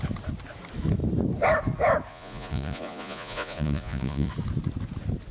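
A dog barks twice in quick succession about one and a half seconds in, over low rumbling handling noise from the moving camera.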